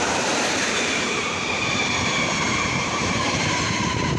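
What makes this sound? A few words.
passenger train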